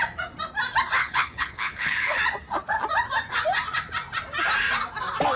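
Siberian husky vocalizing: a held cry, then a rapid string of short whines and yowls that keep changing pitch, over a patter of clicks.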